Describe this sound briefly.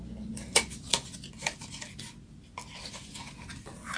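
A small cardboard box being handled and a roll of gold hot foil taken out of it: scattered light clicks and taps with faint rustling.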